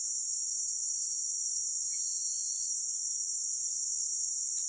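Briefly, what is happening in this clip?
Steady, high-pitched drone of tropical forest insects.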